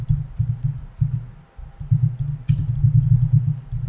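Typing on a computer keyboard: an uneven run of keystrokes with a short pause a little before the middle.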